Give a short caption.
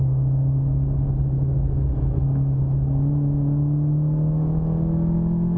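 Car engine heard from inside the cabin while lapping a circuit.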